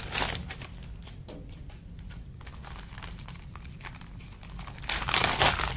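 Clear plastic zip bags crinkling as hands handle and open them. The crinkling is dense at first, dies down to a few faint rustles in the middle, and picks up again near the end.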